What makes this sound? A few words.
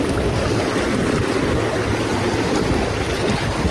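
river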